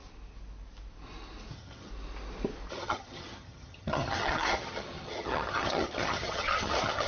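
A small cardboard box being handled and opened: rustling, scraping and clicking of card, which starts about halfway through after a couple of light clicks.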